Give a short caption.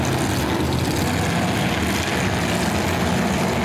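Engines of several full-size demolition derby cars running together, a loud, steady mass of engine noise with no break.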